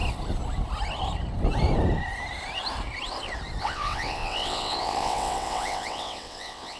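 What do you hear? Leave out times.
Electric brushless RC cars running on a dirt track, their motors whining up and down in pitch with the throttle.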